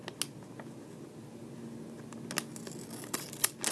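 Scissors cutting open a plastic foil blind bag: a few quiet, sharp snips, most of them in the last second and a half.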